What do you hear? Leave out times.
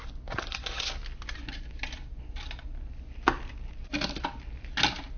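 Handling sounds of chaffles being stacked into a clear storage canister with parchment paper rounds between them.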